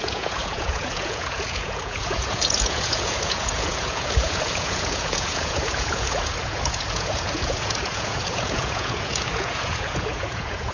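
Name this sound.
frying oil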